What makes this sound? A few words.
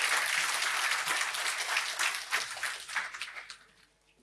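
audience applause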